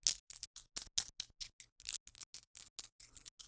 Sound effects > Objects / House appliances
Some coins being tossed in my hands, chopped down to small clips